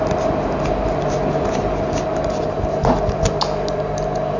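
Precision screwdriver and small screws clicking and ticking against a smartphone's frame during reassembly, with one sharp click about three seconds in and two lighter ones just after, over a faint steady hum.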